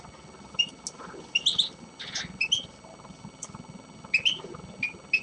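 Small caged finches chirping: about a dozen short, high call notes, coming singly or in quick pairs and threes at irregular intervals.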